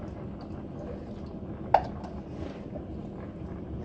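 Canned chili beans being scraped out of the tin with a spatula and dropping into a pot of chili: faint, wet squishing, with a single sharp tap about two seconds in.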